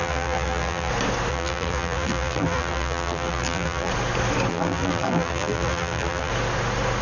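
Small clicks and knocks of a screwdriver and wire ends being worked into a fire-alarm call point's terminal screws, a handful of separate taps with the loudest cluster a little past halfway, over a steady low hum.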